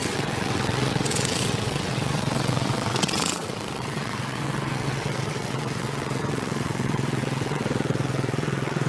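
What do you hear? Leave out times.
A small engine running steadily.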